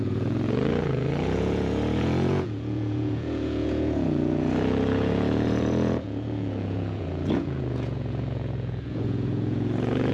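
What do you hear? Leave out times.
Honda X-ADV 750's parallel-twin engine through an Akrapovic exhaust, accelerating hard several times.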